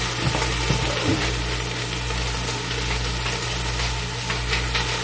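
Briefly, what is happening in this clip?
Beef chuck roast sizzling in the hot inner pot of an electric pressure cooker on its sauté setting, a steady frying hiss with a low hum underneath and a few light knocks of handling in the pot.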